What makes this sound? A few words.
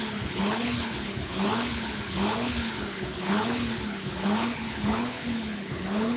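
car engine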